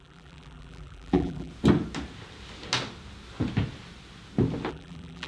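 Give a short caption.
Footsteps of hard-soled shoes on a hard floor, a man walking at an uneven pace.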